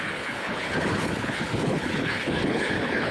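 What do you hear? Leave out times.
Boeing 767-300ER jetliner on final approach with landing gear down, its jet engines passing low.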